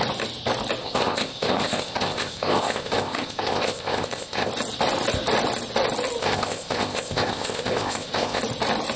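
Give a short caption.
Baby activity jumper clicking and rattling in a quick, even rhythm as a baby bounces in it continuously: the frame, springs and plastic toys knock with each bounce.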